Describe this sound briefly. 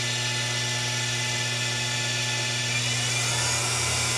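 Small benchtop lathe's electric motor and spindle running with a steady, high whine, driven by a new polyurethane round-cord belt.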